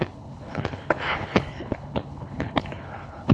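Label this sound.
footsteps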